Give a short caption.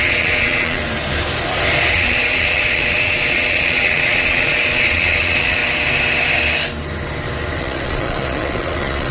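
Jet 18-inch 3 hp bandsaw running, its 1/4-inch Timberwolf blade ripping curly maple into a 1/4-inch panel.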